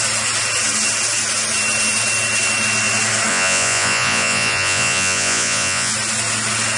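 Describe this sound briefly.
Karcher K2 electric pressure washer running steadily with its dirt blaster rotary lance, the pump's steady hum under the loud hiss of the high-pressure jet hitting the paving slab.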